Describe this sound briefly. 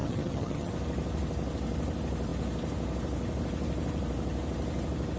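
Consul 13 kg top-load washing machine in its spin cycle, the basket full of wet towels spinning fast: a steady motor hum with a thin steady tone over it.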